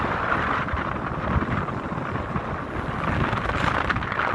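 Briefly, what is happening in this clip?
Wind buffeting the microphone on the open deck of a moving ship.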